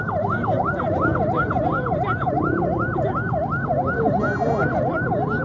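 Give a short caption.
Rescue 1122 ambulance siren sounding a fast yelp.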